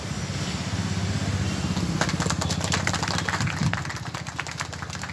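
An engine running steadily at idle, a low pulsing rumble, with a run of short clicks through the middle; the sound cuts off abruptly shortly before the end.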